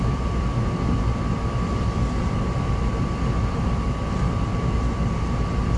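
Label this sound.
gas unit heater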